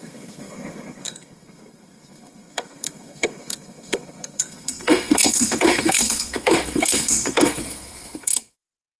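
Metal hand tools clicking against car engine parts: a few separate sharp clicks, then about three and a half seconds of dense, loud metallic clicking and rattling that cuts off suddenly near the end.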